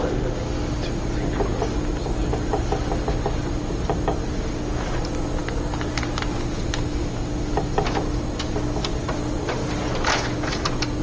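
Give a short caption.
Steady low room hum with scattered light clicks and taps from sponge-painting at a table, as paint is dabbed onto a test piece and the sponge is dipped in a metal mixing palette.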